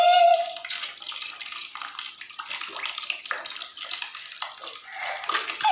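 Water sloshing and splashing in a plastic basin holding catfish, an irregular patter of small splashes. A brief high voice-like note sounds just after the start and is the loudest thing.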